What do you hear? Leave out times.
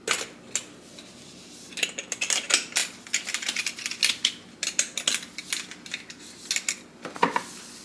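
Dishes and the parts of a milk frother clinking and clattering as they are handled and taken apart for cleaning.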